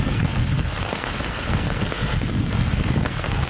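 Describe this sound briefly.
Steady light rain.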